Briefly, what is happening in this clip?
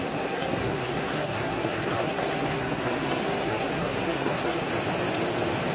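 Heavy rain falling in a steady, even rush, with no thunder.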